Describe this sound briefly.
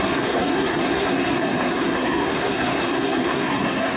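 Manual metal lathe running under cut, a tool bit peeling curled chips off the spinning workpiece: a steady machine hum and whine with many fixed tones that holds unchanged.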